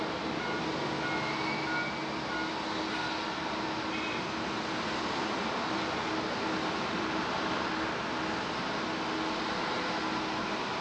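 Steady, even jet-engine noise of airliners taxiing at low power, with a faint steady hum underneath.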